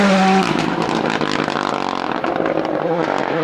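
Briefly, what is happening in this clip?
Rally cars at full throttle on a gravel forest stage, a succession of separate passes. Each engine revs up hard and drops in steps at the gear changes as the car comes by, with a hiss of gravel under the tyres.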